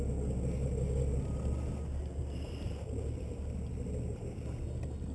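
Motorboat engine running with a steady low drone, easing slightly after about a second and a half, under a hiss of wind and sea.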